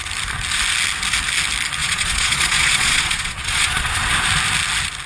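Wind buffeting a helmet-mounted GoPro's microphone: a steady rushing with a heavy low rumble.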